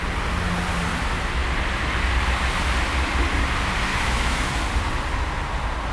Weggeräusche im Faulerbad Freiburg, der Liegewiese des Hallenbades
Spaziergang ohne zu liegen auf der Liegewiese des Faulerbades in Freiburg